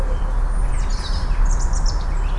Plymouth, UK - Near playground, Kinterbury Creek